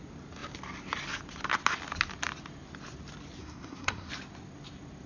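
Cardboard Zippo gift boxes being handled: faint rustling and a scatter of light clicks and taps, busiest about one and a half to two and a half seconds in, with one sharper click a little later.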